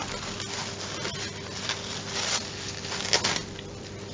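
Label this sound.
plastic wrap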